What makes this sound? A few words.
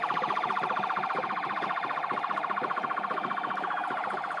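siren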